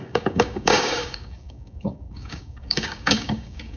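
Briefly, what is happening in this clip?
Plastic wiring clips and connectors on a car seat's steel frame clicking and rattling as they are pried and unclipped by hand with a small tool.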